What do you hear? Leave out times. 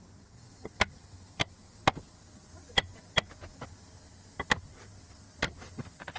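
Japanese hammer striking a Japanese chisel as it chops a mortise into a wooden leg blank: about ten sharp strikes at an uneven pace.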